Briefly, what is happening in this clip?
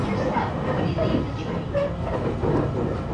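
Interior running sound of a JR E721 series 1000-subseries electric multiple unit under way, heard from inside the motor car: a steady low hum and rumble from the motors and from the wheels on the rails.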